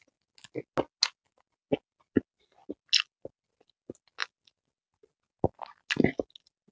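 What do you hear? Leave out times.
Close-miked chewing and biting of grilled chicken: a scattered run of short, separate wet clicks and smacks from the mouth.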